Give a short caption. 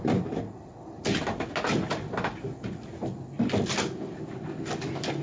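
Irregular knocks and clatters of objects being handled and set down.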